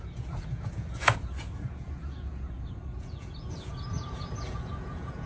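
A sharp click, then about four seconds in the RV's electric awning motor starts a steady whine as it retracts the awning. Birds chirp over a low rumble.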